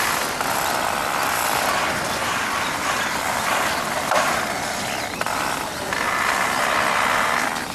Miyaji Motomachi, Fukutsu, Fukuoka, Japan - Banners in Light Breeze at Miyajidake Shrine
An array of banners mounted on long bamboo canes turn in the breeze.